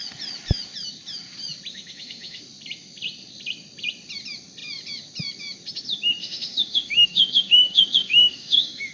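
Spot-throated babbler singing: a fast, unbroken run of short down-slurred whistled notes mixed with brief rattling trills, loudest near the end. A single low bump about half a second in.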